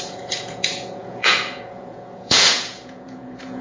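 Handling noise from a pump air rifle: a few light clicks, a sharp knock about one and a half seconds in, then a louder knock about two and a half seconds in that rings out briefly.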